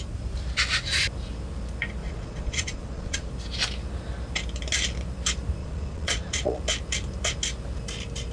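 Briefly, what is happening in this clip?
Small clicks, taps and scrapes of metal pins, a wooden handle and a steel saw blade being handled as a pruning saw is put back together.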